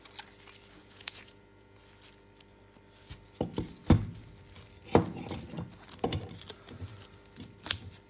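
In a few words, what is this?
masking tape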